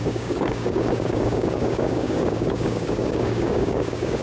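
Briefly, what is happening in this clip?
15 m polyethylene boat running at speed: wind buffeting the microphone and the rush of water along the hull, over a steady low engine hum.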